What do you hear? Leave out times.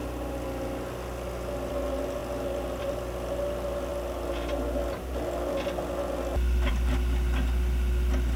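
Skid steer engine running steadily while its auger attachment bores a post hole, with a few light clicks over the hum.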